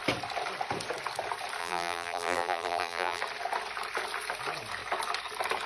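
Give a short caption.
Puri deep-frying in a pot of hot oil: a steady crackling sizzle of oil bubbling around the puffing dough.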